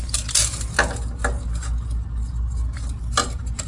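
Handling of a tape measure and a black plastic pipe fitting: a few scattered clicks and taps as the tape is hooked on the fitting held against a wooden stud, over a steady low rumble.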